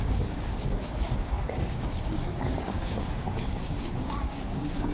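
Wet city street in the rain: footsteps clopping on wet pavement over a steady low rumble of traffic, with brief snatches of passers-by's voices.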